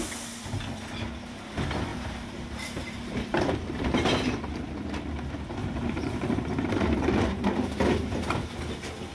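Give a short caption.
Dennis Elite 6 refuse truck at work, its engine running under the Terberg electric bin lift tipping black wheelie bins of glass, tins and plastic into the hopper. Repeated knocks and clatter come from the bins and their contents.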